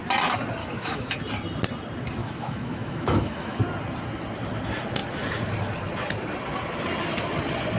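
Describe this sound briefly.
Kitchen handling noise.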